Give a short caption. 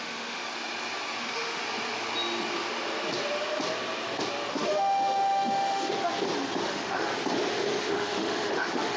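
Electric multiple-unit commuter train (ViaMobilidade Frota C) pulling away from a station.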